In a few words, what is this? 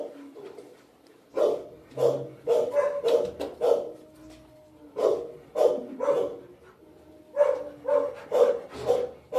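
dog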